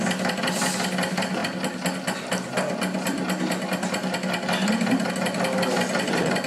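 Small student-built Stirling engine running steadily and driving its fan, the mechanism making a rapid, even clatter over a steady low hum.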